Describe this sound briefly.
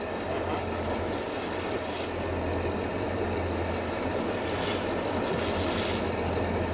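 A boat engine running steadily with a low hum.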